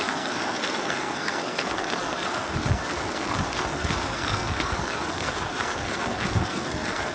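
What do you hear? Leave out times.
The Millwright hand coffee grinder being cranked continuously, its burrs crunching through coffee beans, hard work at this grind.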